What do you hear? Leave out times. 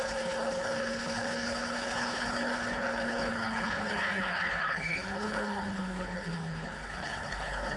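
BMW E30 race car's engine under hard acceleration, heard from inside the stripped cabin, its pitch climbing steadily.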